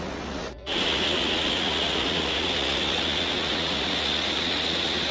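Steady rushing of a waterfall and mountain stream, an even hiss that breaks off briefly about a second in and then goes on unchanged.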